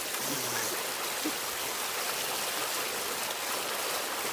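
A steady rush of water flowing down a water slide chute and over a person lying in it.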